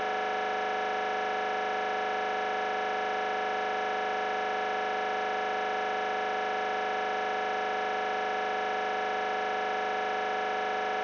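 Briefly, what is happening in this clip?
Building fire alarm sounding without a break: one loud, steady tone that never changes.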